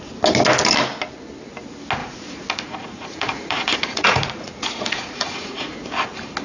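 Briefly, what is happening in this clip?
Insulated wire being handled and pulled through a homemade wire-stripping machine's blade and aluminium jig.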